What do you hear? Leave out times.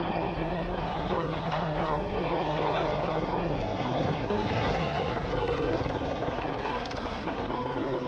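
AH-64D Apache attack helicopter flying past: its twin turboshaft engines and four-blade main rotor make a loud, steady noise.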